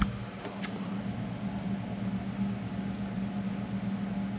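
A steady mechanical hum from a running motor or fan, with two light clicks within the first second.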